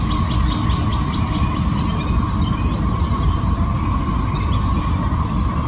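A bird's rapid high-pitched chirping trill, about eight notes a second, stopping about a second in, over a low steady background rumble and a faint steady hum.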